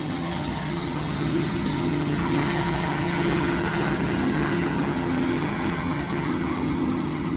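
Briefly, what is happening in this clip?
Off-road vehicle engine running steadily under load, its pitch wavering slightly, over a steady rushing noise.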